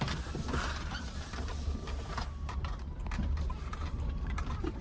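Small car driving slowly over a rough, broken dirt track: a steady low engine and road rumble with scattered knocks and rattles from the body and suspension.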